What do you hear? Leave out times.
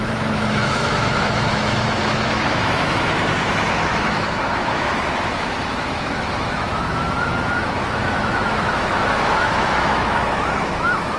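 Fire engine and road traffic going by.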